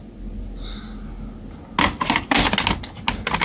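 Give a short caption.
Plastic clicks and knocks from the handset of an R2-D2 novelty telephone being handled in its cradle.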